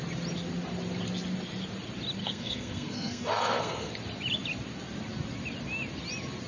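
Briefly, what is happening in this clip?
Small birds chirping in short, scattered calls over a steady low hum.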